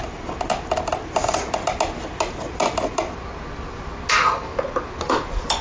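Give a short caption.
Irregular light metallic clicks and taps of a T30 Torx driver working at the bolts of a snowmobile's recoil plate, tool tip and bolts knocking against metal.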